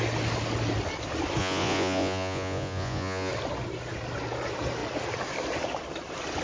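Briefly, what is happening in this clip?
Small waves of the Adriatic Sea lapping onto a sandy shore.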